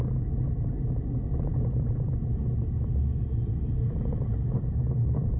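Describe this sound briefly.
A car driving on city roads, with a steady low engine and road rumble. Scattered sharp clicks or knocks cut in now and then.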